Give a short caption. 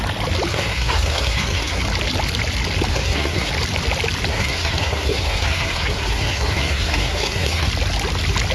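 Steady rush of flowing water, with a low rumble underneath and no break or change.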